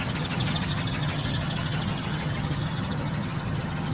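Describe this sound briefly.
Steady, wavering drone of a small robot ornithopter in flight: a brushless electric motor and gear train driving its flapping wings, with slow rising and falling sweeps as it circles overhead.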